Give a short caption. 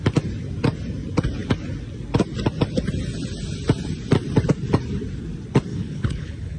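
Fireworks going off.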